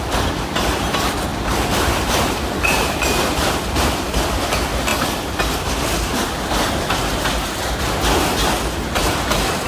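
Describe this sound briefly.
Autorack freight cars of a long train rolling past.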